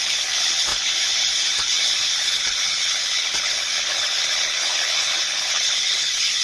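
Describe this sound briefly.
Steady hissing noise with faint wavering high whistles running through it.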